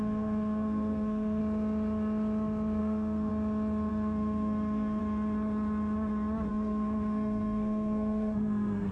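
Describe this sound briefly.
Race car engine heard from inside the cockpit at high revs. It holds a steady high pitch.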